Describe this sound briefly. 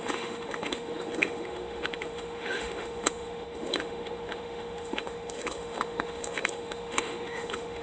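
Close-miked chewing of a soft, chewy daifuku mochi (sweet rice cake): irregular wet mouth clicks and smacks. A steady low hum runs underneath.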